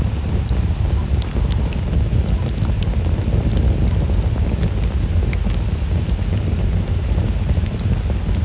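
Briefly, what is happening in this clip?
Wood campfire of split logs burning, crackling with scattered sharp pops, a few louder than the rest, over a steady low rumble.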